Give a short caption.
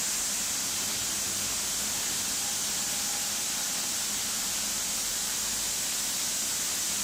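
Sawmill saw and its machinery running without a break: a loud, steady hiss, strongest high up, over a faint low hum.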